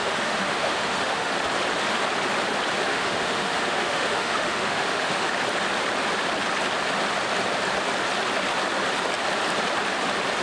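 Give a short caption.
Steady rushing of a flowing river over stones.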